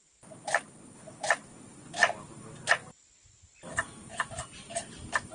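Knife chopping an onion on a wooden cutting board, the blade knocking into the wood. Four sharp chops come about three-quarters of a second apart, then after a short pause a quicker run of lighter chops follows near the end.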